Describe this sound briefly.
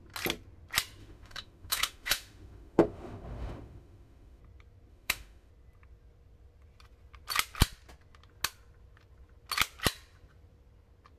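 Tan SIG Sauer P320 M17 gas blowback airsoft pistol being worked by hand.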